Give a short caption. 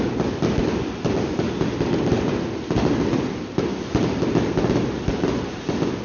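Fireworks display.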